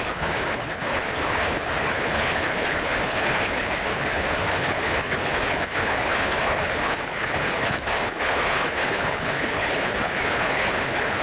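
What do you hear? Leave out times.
Rain falling steadily on wet paving and puddles, an even hiss of drops with no thunder.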